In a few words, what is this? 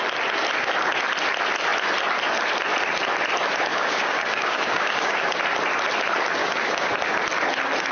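applause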